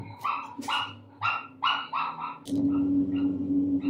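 A dog barking: about six short, high yaps in quick succession, then a steady low hum takes over near the three-second mark.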